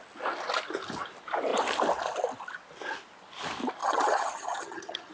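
Hooked Atlantic salmon splashing at the surface in irregular bursts as it is played in to the landing net, the fish nearly played out.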